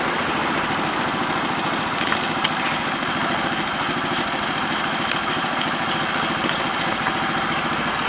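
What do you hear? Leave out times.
Honda Super Cub 50's small air-cooled single-cylinder four-stroke engine idling steadily, showing the old bike's engine runs.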